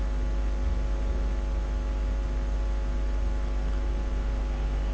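Steady low hum with faint hiss and no distinct events: background room tone.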